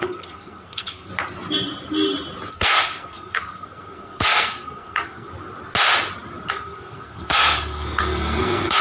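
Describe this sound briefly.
Hammer blows on the metal parts of a dismantled Tata Ace starter motor.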